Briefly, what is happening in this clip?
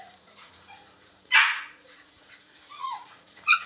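A litter of puppies barking and yipping excitedly in bursts while they play.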